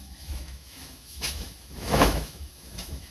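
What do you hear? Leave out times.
Bedspread swishing and rustling as it is shaken out and flung over a bed, with two louder whooshes of the fabric.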